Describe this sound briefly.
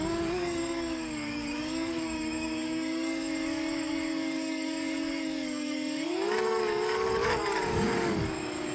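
Brushless motors and propellers of a Versacopter 280 quadcopter whining in flight, heard from on board the craft, several pitches shifting with the throttle.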